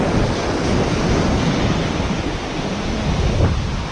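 Ocean surf washing against the shore, with wind buffeting the microphone in a steady, heavy rumble.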